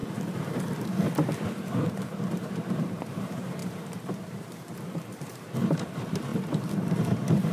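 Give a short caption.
Reindeer-drawn sleigh moving over packed snow: a steady crunching rumble of the runners and hooves, with small scattered knocks.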